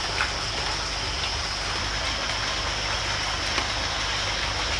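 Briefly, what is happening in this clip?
Steady night-time forest ambience: a continuous high-pitched hum over a constant hiss like rain or running water.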